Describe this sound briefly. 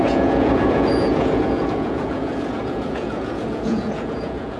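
Train passing close by, its wheels clacking over the rail joints.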